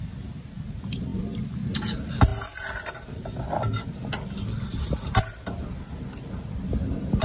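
Metal ladle stirring and lifting thick bean stew in a pot, with soft wet squelching and three sharp clicks of the ladle against the pot, the last near the end the loudest.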